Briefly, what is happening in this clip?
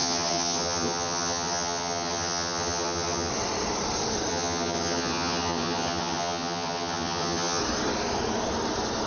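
Gravity-feed paint spray gun hissing with compressed air as it lays a wet coat of paint on a car hood.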